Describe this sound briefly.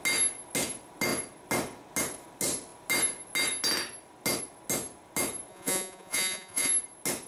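Hand hammer forging the red-hot end of a Heller farrier rasp on an anvil, shaping the blade's tip.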